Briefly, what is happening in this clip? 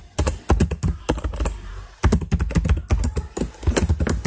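Rapid typing on a computer keyboard.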